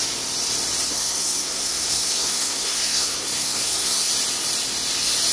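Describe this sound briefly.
Eastwood Versa Cut 60-amp plasma cutter cutting through a rusty steel truck frame rail: a steady, continuous hiss of the plasma arc.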